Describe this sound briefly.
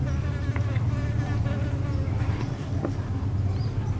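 A steady insect buzz, wavering in pitch. A few soft clicks and crackles come from a wet banana leaf being folded by hand.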